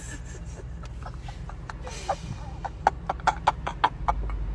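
A woman's stifled laughter: short muffled bursts through the hand over her mouth, a few a second, over the steady low rumble of wind and road noise in an open-top car.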